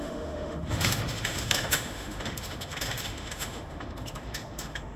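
A series of light clicks and knocks, loudest in a cluster about one to two seconds in and then scattered lighter ticks, over a faint steady outdoor rumble.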